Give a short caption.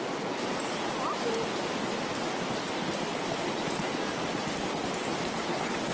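Hoofbeats of a young Tennessee Walking Horse at a racking gait, with chains on its front feet.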